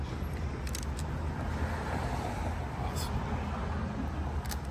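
Steady low rumble of road traffic, with a few light clicks of plastic LEGO pieces being handled and pressed together.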